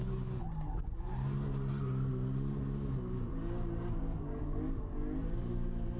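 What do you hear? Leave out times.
Nissan R32 Skyline's engine revving hard, its pitch rising and falling over and over while drifting, heard from inside the cabin.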